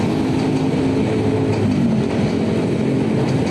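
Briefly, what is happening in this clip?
Carriages of the Jayakarta Premium passenger train running past on the adjacent track: a loud, steady rumble of wheels on rail.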